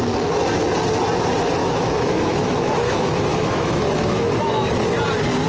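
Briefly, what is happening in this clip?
Several 410 sprint cars' V8 engines running at racing speed, their pitch rising and falling as they go on and off the throttle.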